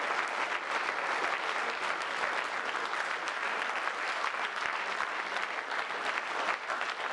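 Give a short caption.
Sustained applause from a hall audience, many hands clapping steadily without a break.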